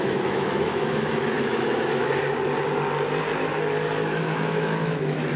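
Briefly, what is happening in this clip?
Modified race cars' V8 engines running at speed around an oval track, a loud continuous drone whose pitch drifts slightly as the cars pass.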